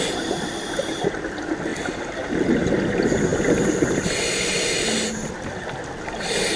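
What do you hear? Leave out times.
Underwater sound.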